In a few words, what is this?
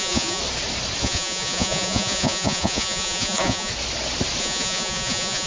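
fishing tackle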